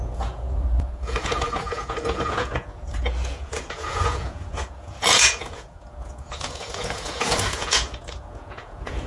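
A new motorcycle roller chain clicking and rattling as it is looped around the sprockets by hand, with one loud sharp knock about five and a half seconds in.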